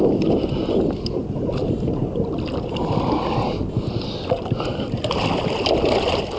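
Water sloshing and splashing at the side of a boat as a hooked redfish thrashes at the surface. The sharpest splash comes about five and a half seconds in.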